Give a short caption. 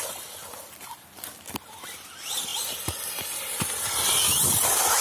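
Radio-controlled rally car driving on a gravel path: its motor whines in rising and falling glides as it speeds up, over hissing tyre and gravel noise.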